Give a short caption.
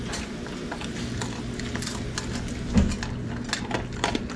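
A chihuahua eating dry kibble from a stainless steel bowl: a steady run of small clicks and clinks as the kibble and its teeth knock against the metal bowl.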